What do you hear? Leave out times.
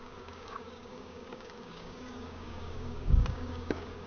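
A swarm of honeybees buzzing steadily around an open hive, a continuous droning hum. A few short knocks break through it.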